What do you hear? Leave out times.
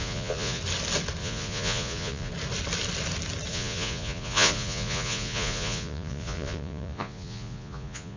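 Packaging rustling and crinkling as a small diffuser is worked out of its box.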